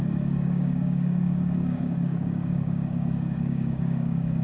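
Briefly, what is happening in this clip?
Yamaha XSR155's single-cylinder engine pulling away from low speed.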